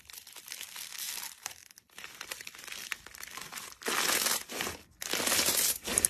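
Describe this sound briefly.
Hands working slime: faint crackling as the dried crust of an iceberg slime is broken.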